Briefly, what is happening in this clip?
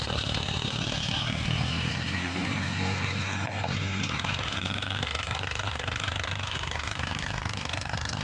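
Several small diesel tractor engines running together under load while scraping sand with rear blades. Their overlapping engine notes hold steady.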